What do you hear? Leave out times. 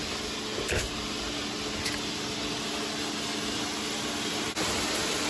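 Robot vacuum cleaners running with a steady hum.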